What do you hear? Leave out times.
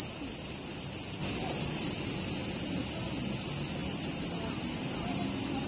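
Summer cicadas droning in a steady high-pitched buzz.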